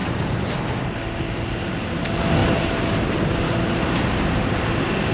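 Steady low rumble of a large passenger ferry's engines as it berths. A single sharp knock right at the start, and a faint steady hum joins about a second in.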